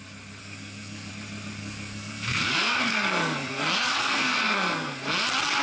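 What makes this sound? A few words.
car exhaust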